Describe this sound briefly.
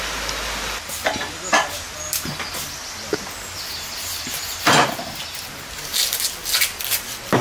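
A cleaver cutting raw beef on a wooden cutting board, with scattered sharp knocks of the blade against the board.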